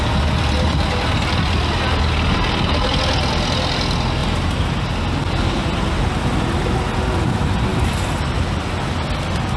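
Steady low rumble of urban outdoor background noise, like road traffic, with no distinct separate events.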